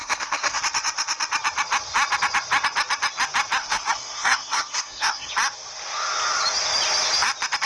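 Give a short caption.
Common shelduck calling.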